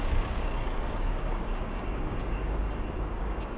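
Steady rumble and tyre noise of heavy road traffic on a busy four-lane road and flyover.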